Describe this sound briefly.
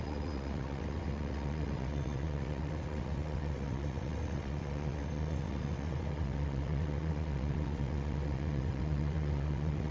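Cummins ISL9 diesel engine of a NABI 40-SFW transit bus, heard from on board: a steady low hum.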